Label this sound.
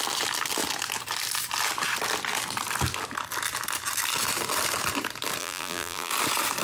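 card pack wrapper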